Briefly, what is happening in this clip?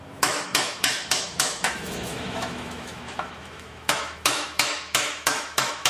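A red teardrop-headed mallet beating aluminium sheet over the hollow of a wooden stump.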